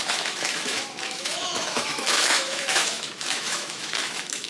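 Plastic poly mailer bag crinkling and rustling as it is handled and pulled open, with a loud sharp crinkle or tear a little over one and a half seconds in.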